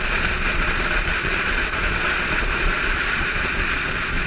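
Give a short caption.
Steady wind rush on the camera of a motorcycle cruising at road speed, with the engine's low drone underneath, unbroken throughout.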